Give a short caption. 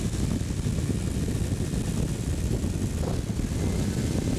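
Strong wind rumbling and buffeting over the microphone of a camera in flight, in winds of about 30 knots; a steady, loud, low rush with no clear engine tone.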